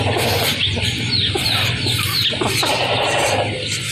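Chickens clucking, mixed with many short, high, falling chirps, over a steady low hum.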